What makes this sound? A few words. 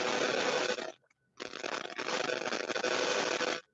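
noise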